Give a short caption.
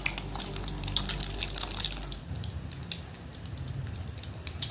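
Egg-coated bread rolls frying in hot oil in an aluminium pan.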